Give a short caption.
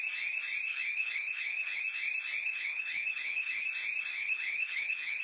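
Burglar alarm sounder going off continuously with a loud, high, rapidly warbling tone. It is a false alarm, which the owner puts down to heat from the wall heater's ignition flame tripping the motion sensors.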